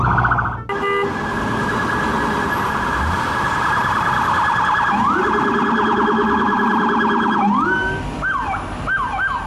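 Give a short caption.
Police car siren, switching between long rising-and-falling wails and fast yelping warbles.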